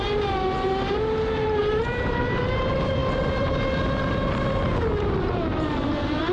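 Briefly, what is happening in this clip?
Traxxas Spartan 6S RC speed boat running, its brushless electric motor whining and rising and falling in pitch as the throttle is worked, over the rush of the hull through the water.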